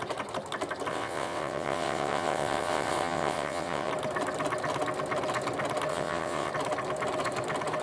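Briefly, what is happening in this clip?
Janome MC9000 computerized sewing machine stitching a decorative stitch: a rapid, even clatter of the needle mechanism and motor.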